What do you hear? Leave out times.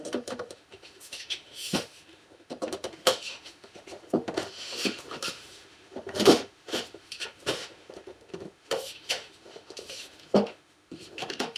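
Stuck metal 16mm film can lid being pried and twisted by hand: irregular scraping, clicking and tinny clanks.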